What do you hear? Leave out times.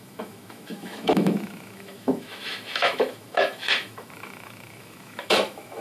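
A wooden cabinet panel being handled and set onto a speaker box: a series of sharp knocks and scrapes of wood on wood.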